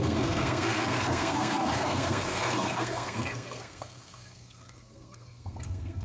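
An American Standard Jetbrook flush-valve toilet flushing: a loud rush of water through the bowl that fades after about three and a half seconds to a quiet trickle.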